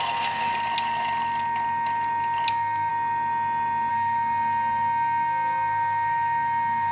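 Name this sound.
food processor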